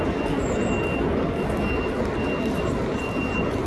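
Steady low background rumble, of the kind distant traffic makes, with a faint thin high tone that comes and goes every half second or so.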